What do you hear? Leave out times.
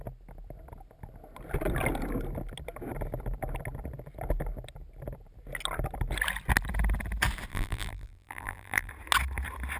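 Muffled water sloshing and gurgling with irregular small knocks and a low rumble, heard through a camera's waterproof housing submerged in a hole in the ice.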